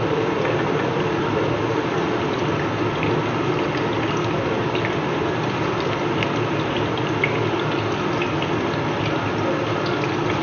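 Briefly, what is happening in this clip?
Sweet potato slices frying in oil in a pan, sizzling steadily.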